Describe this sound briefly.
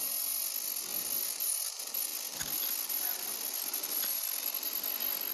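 Mask-making machinery running faintly.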